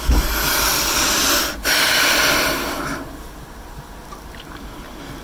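A woman breathing close to the microphone: one breath in and one breath out, each about a second and a half long, the first starting with a soft low bump.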